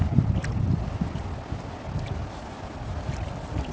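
Water sloshing and churning around people wading waist-deep through a muddy stream, with wind buffeting the microphone as an uneven low rumble.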